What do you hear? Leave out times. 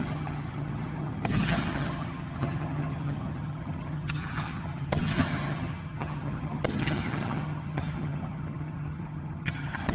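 Aerial firework shells bursting in the night sky.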